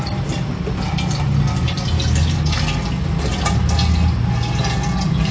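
Water poured from a plastic jug splashing and dripping irregularly off a waterproof riding glove into a cardboard box, over a low steady hum.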